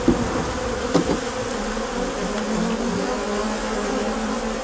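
A colony of honeybees buzzing in a steady, dense hum over an opened hive, with a couple of brief louder buzzes in the first second and a half.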